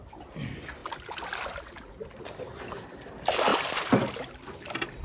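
Water splashing and knocking around a small boat, with one louder splash about three seconds in.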